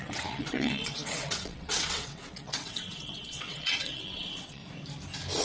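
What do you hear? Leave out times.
Eating sounds: Maggi curry noodles being slurped and chopsticks clicking now and then against steel plates.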